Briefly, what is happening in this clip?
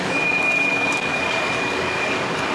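City street traffic noise, a steady wash of vehicles.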